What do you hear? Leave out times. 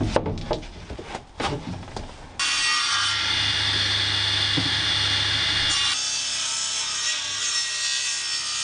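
Circular table saw running and ripping timber fed along its fence.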